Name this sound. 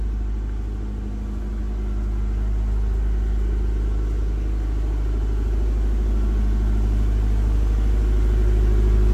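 engine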